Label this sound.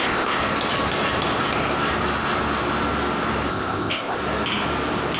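power hammer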